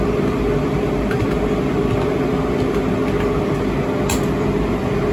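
Computer keyboard keys clicking faintly now and then over a steady background hum, with one sharper key click about four seconds in as Enter is pressed to run the command.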